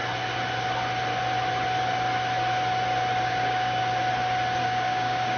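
Anvil Foundry electric brewing system's recirculation pump running during the mash: a steady low hum with a constant thin whine above it and a faint hiss.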